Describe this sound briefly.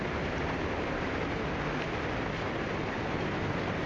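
Underground stream rushing and splashing over rocks: a steady, even rush of water.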